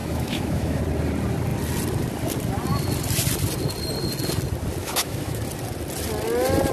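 Plastic carrier bags crinkling and rustling as they are pulled open by hand, over a steady low rumble. A voice is heard briefly near the end.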